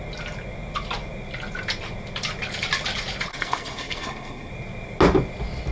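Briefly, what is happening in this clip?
Small plastic clicks as the blade base is unscrewed from a personal blender cup.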